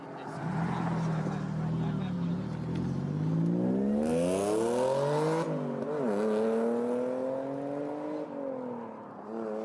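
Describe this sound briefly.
A first-generation Acura NSX's V6 accelerating hard away from the curb, the engine note climbing and dropping back as it shifts up.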